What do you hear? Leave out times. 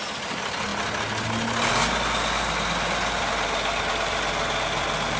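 Diesel engine of a 1991 Peterbilt 320 cab-over truck running as the truck drives off slowly.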